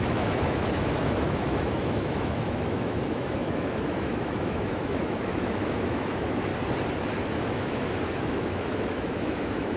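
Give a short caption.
Ocean surf breaking and washing ashore.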